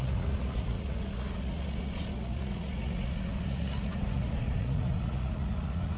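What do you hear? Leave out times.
Heavy diesel engine of construction machinery running steadily.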